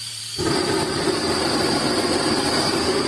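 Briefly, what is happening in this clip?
A few clicks of handling.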